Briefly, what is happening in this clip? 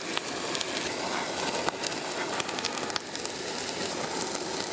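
Handheld kitchen blowtorch searing slices of chashu pork belly.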